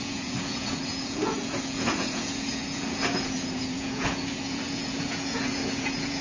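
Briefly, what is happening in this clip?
Excavator running steadily with a constant hum, with scattered knocks and clanks from the machine working among the stones.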